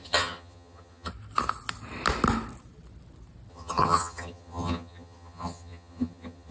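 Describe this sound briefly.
Close-miked mouth sounds of a person biting into and chewing chocolate-coated sweets: crisp crunches of the chocolate shell and softer wet chewing between them.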